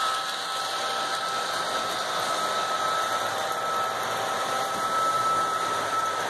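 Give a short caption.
Lionel O-gauge Union Pacific diesel locomotive with RailSounds running a freight train around FasTrack track: a steady whirring rumble of motor, wheels and track, with a thin steady high whine running through it.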